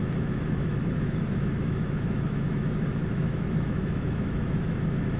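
Audi A6 diesel engine idling, a steady low hum heard from inside the car's cabin.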